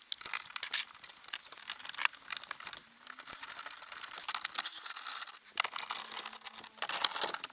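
Hands handling a rubber shift boot and plastic parts around a car's manual shifter: irregular small clicks with crinkling and rustling.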